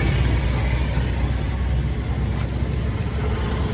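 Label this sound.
road traffic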